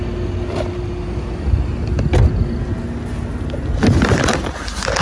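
A car running with a steady low hum. There is a single thump about two seconds in, and a burst of noisy rustling and knocking near the end.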